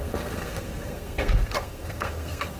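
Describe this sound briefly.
Plastic hardware bag being cut and torn open with a knife: crinkling plastic and short clicks as the bag and its bolts are handled.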